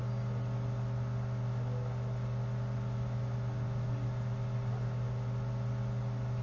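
A steady low motor hum that holds one even pitch throughout.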